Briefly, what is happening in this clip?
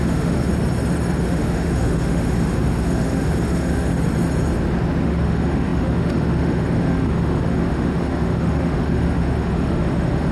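TRA DR3000 diesel multiple unit standing at the platform with its engines idling: a steady low drone.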